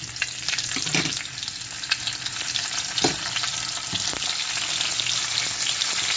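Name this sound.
frying fish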